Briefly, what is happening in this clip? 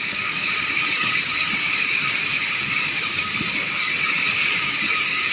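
Steady sizzling hiss of long beans stir-frying in a wok with a little water added.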